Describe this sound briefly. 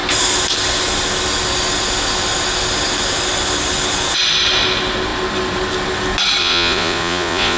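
TIG welding arc on thin-wall stainless steel pipe, a steady hiss.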